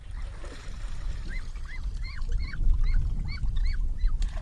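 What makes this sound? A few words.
duck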